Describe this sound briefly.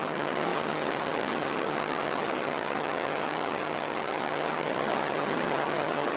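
Surf breaking and washing up a wide, flat sandy beach: a steady rush of waves with only slight swells in loudness.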